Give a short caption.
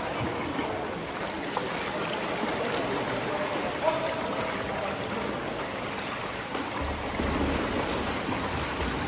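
Water splashing and churning as several swimmers stroke and kick in an indoor pool.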